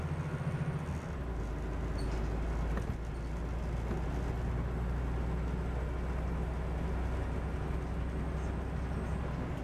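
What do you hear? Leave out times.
Scania N94UD double-decker bus's diesel engine and drivetrain heard from inside the upper deck while under way, the engine note rising and falling as the bus speeds up and slows.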